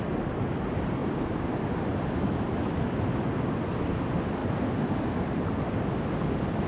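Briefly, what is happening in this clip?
Rushing whitewater of a river rapid heard from a kayak, a continuous loud roar of moving water.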